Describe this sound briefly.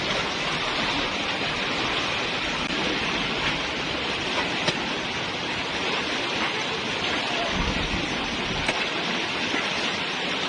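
Floodwater rushing steadily through a narrow channel, with a few small knocks and splashes.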